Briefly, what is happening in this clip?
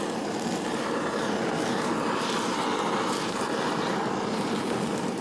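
Handheld kitchen blowtorch running with a steady jet of flame as it sears thin slices of meat on a hot cast-iron sizzle plate.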